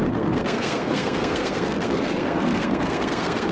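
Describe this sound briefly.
Wind rushing over the microphone of a camera on a moving motorcycle, with the bike's running and road noise mixed in underneath; loud and steady throughout.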